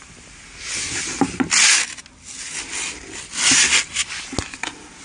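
Packaging being handled while a tool is unpacked from its carton: two spells of rubbing and rustling, each about a second long, with a few light knocks.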